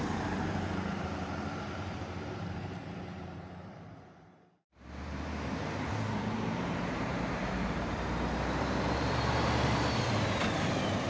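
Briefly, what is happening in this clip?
Road traffic passing close by: a UPS box van's engine goes past and fades out.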